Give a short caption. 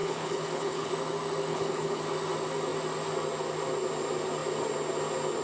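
SilverCrest jug blender running steadily with a steady whine, blending a thick tomato-and-bread purée while olive oil is poured in a thin stream through the lid to emulsify it.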